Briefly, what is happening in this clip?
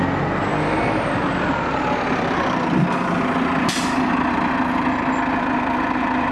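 2005 Orion VII transit bus's Detroit Diesel Series 50 four-cylinder diesel running as the bus pulls away.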